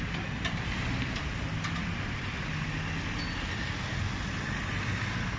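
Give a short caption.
City street traffic: motor vehicle engines running nearby, a steady low hum under a hiss of road noise.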